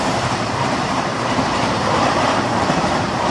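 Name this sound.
passenger train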